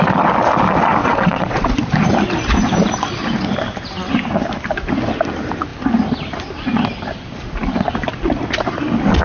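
A horse chewing a mouthful of feed pellets: irregular crunches over a soft, recurring chewing rhythm, with one sharp knock near the end.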